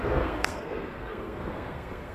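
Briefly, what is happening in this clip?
Aircraft passing overhead.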